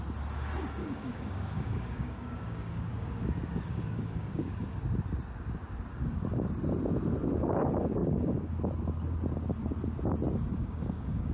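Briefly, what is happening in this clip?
Street traffic at a city intersection.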